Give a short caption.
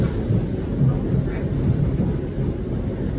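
Inside a passenger train carriage: the steady rumble of the train running on the rails.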